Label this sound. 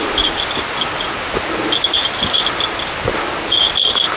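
chirping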